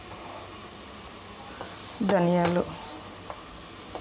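Coriander seeds and other dry spices tipped from a plate into a steel mixer-grinder jar, with light rattling and a few small clicks against the metal over a steady low hiss. A short spoken word comes about two seconds in.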